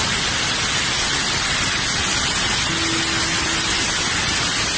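Heavy rain pouring down onto a corrugated roof: a dense, steady hiss.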